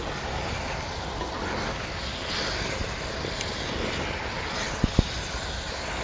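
Shredded cabbage with chilli powder being stirred in a hot clay pot: a steady sizzle and rustle of the vegetables, with a few sharp clicks, two of them close together about five seconds in.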